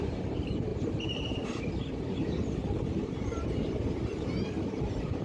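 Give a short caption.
Passenger train running at speed.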